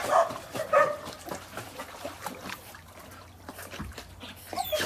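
A dog barking, twice near the start and again near the end, over water splashing from dogs swimming in a pool.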